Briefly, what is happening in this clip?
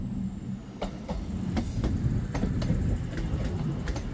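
CrossCountry Voyager diesel multiple unit passing close, its underfloor diesel engines rumbling as its wheels click over the track.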